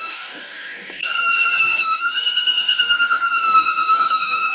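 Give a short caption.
Handheld electric power tool working pine boards: a loud, high motor whine whose pitch sags and recovers with the load, in several stretches separated by brief breaks.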